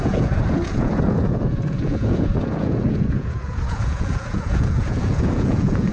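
Wind buffeting the camera's microphone while riding a Sur-Ron electric dirt bike along a trail: a steady, rushing low rumble.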